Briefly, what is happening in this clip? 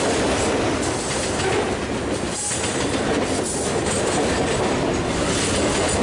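Freight train cars, covered hoppers and boxcars, rolling past close by: a steady rumble of steel wheels on rail with irregular clicks over the rail joints.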